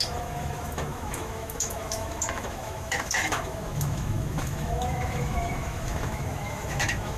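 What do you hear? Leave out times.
Metal spatula clinking and scraping against a wok, in scattered bursts of sharp clicks, with other pitched calls in the background.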